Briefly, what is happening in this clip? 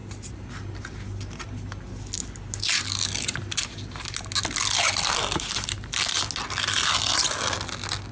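Blue plastic protective film being peeled off a metal nail-stamping plate. There are a few faint clicks as a fingernail picks at the corner.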